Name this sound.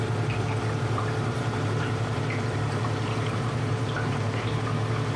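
aquarium sump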